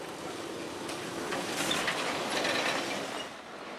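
Heavy container truck passing close by on a wet road, its tyres and trailer making a loud, noisy rumble that builds to its loudest about two to three seconds in and then eases as it goes by.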